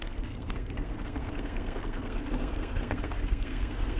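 Mountain bike rolling along a loose, rocky dirt singletrack: a steady low rumble of the tubeless tyres on gravel, with scattered small clicks and rattles from stones and the bike.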